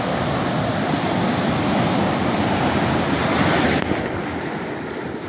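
Small sea waves breaking and washing over a pebble beach: a steady hiss of surf that eases briefly about two-thirds of the way through, then builds again.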